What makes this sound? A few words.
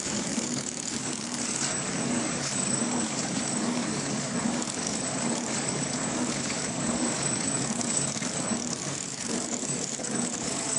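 packing machine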